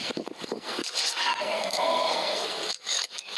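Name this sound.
air rifle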